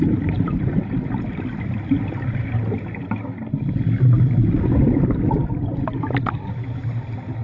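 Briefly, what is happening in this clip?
Scuba divers breathing through regulators underwater.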